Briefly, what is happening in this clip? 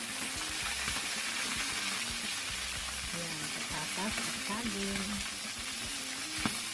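Chicken pieces and potato chunks deep-frying in hot oil in a wok: a steady, loud sizzle.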